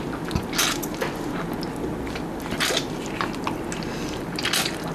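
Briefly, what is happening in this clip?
Close-up eating of Samyang Buldak cheese cup noodles: slurping and chewing, with many short wet mouth clicks and smacks.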